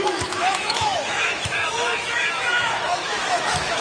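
Basketball sneakers squeaking on a hardwood court in repeated short chirps, with a ball being dribbled, as players move during live play.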